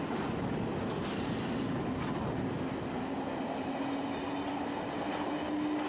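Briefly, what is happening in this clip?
London Underground Metropolitan line trains passing on curved track: a steady rumble of wheels on rail with clatter, and short high squeals from the wheels.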